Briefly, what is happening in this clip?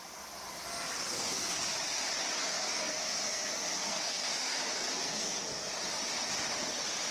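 Passenger train of coaches running through the station at speed.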